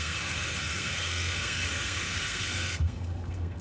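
Bathroom sink tap running steadily into a filling basin, a constant splashing hiss. About three seconds in it stops abruptly with a short thump as the tap is shut off.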